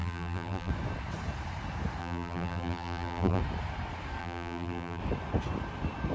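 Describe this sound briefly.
Freight cars rolling through a road grade crossing with a low rumble and wheel clacks over the rails, while the crossing bell rings steadily.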